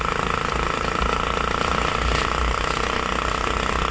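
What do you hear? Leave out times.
Racing kart engine running hard, heard close from a camera mounted on the kart.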